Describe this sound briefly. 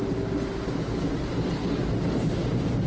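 Inside a 1982 Comet IIM passenger coach moving at speed: steady rumble of the wheels running on the rails, with scattered sharp clicks and a steady hum that comes and goes.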